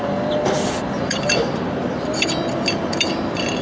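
Light metallic clinks and ticks, several scattered over a few seconds, with a short hiss just under a second in.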